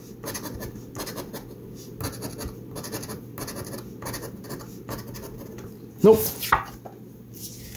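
A coin scraping the coating off a scratch-off lottery ticket in quiet, repeated short strokes, roughly two a second.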